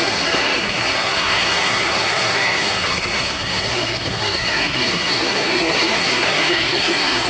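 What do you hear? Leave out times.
Airliner jet engines running steadily at taxi power: a continuous rushing noise with a steady high whine and a lower hum.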